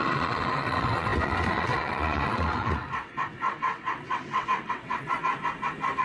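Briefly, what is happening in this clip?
Model diesel railcar running on a model railway.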